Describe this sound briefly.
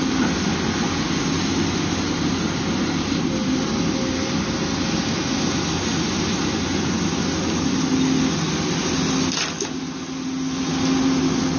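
Hidromek HMK300LC-3 crawler excavator's diesel engine running steadily as it works, a dense drone with a few steady low tones.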